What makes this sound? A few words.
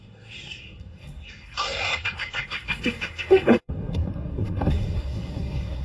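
laughter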